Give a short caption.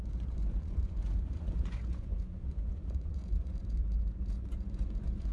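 A vehicle driving on a gravel dirt road, heard from inside the cab: a steady deep rumble of engine and tyres on the gravel, with a few sharp clicks scattered through.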